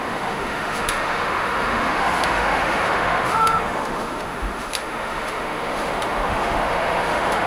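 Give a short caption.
Road traffic on a coastal road, tyre noise of passing cars swelling and fading, with scattered light clicks.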